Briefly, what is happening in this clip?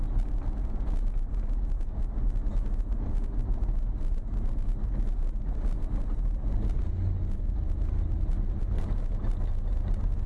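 A vehicle driving, heard from inside the cab: a steady low engine and road drone with constant crackle and rattle as the tyres run over a gravel road.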